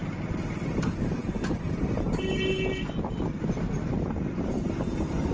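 Road traffic noise with wind buffeting the microphone while moving along a street, and a short vehicle horn toot about two seconds in.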